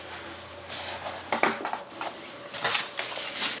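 Hands handling paper while peeling adhesive target dot stickers and pressing them onto a paper sheet over cardboard: soft rustling with a few short scrapes and taps.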